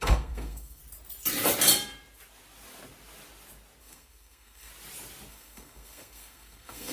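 A front door thudding shut, then a nylon puffer jacket being unzipped with a short loud rasp about one and a half seconds in and pulled off with soft rustling.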